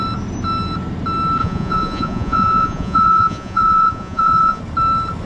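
Truck reversing alarm beeping steadily, a little under two beeps a second, over the low rumble of a truck engine running while the vehicles are manoeuvred onto a tow truck's deck.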